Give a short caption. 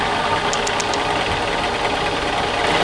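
A rebuilt 12-volt reverse-osmosis watermaker starting on its first run.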